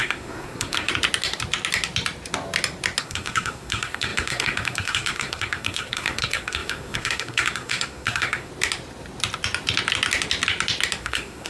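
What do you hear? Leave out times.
Typing on a mechanical keyboard.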